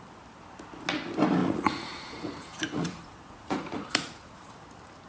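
Plastic pry tool working at the seam of an iPod Classic's metal back case: a scatter of short scrapes and sharp clicks, the sharpest about four seconds in.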